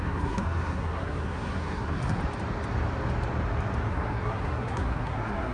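Steady workshop background hum with a faint constant tone, and a few faint light clicks.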